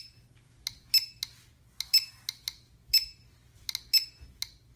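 GQ GMC-320 Plus Geiger counter clicking at random intervals, short high-pitched beeps about twice a second. Each click is a detected count from a uranium ore sample, at a rate of about 120 to 130 counts per minute.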